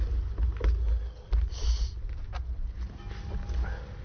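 Mountain bike being hauled over fallen branches and logs: scattered knocks and clatters, with a short hiss about halfway through, over a steady low rumble on the microphone.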